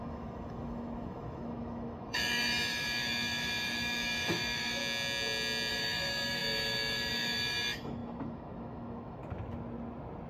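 Shinkansen platform departure bell ringing steadily for about five and a half seconds and then cutting off, the signal that the stopped train is about to close its doors and leave. A low hum pulses on and off underneath.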